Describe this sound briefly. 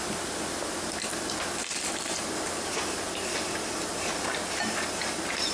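A person chewing a mouthful of soup-soaked grilled cheese sandwich, with soft mouth sounds and small scattered clicks.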